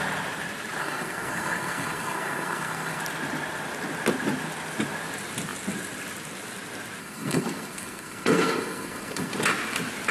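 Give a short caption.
A loaded Western Star log truck's diesel engine running steadily some way off as the truck works around a tight corner, under an even hiss.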